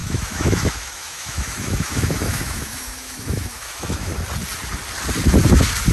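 Wind buffeting the microphone in uneven gusts, a deep rumble that rises and falls.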